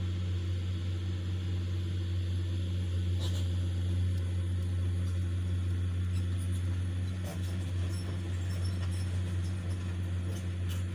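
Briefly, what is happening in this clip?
Komatsu PC200 hydraulic excavator's diesel engine running at a steady pitch.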